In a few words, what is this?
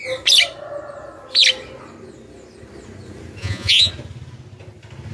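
myna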